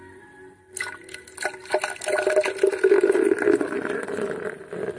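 Beer being poured, splashing liquid with the crackling fizz of carbonation, starting about a second in and growing louder.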